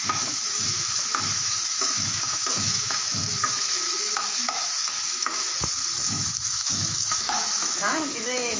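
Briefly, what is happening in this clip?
Chopped onions, green chillies and tomatoes sizzling in hot oil in a non-stick kadai, stirred with a metal spoon that scrapes the pan in repeated strokes.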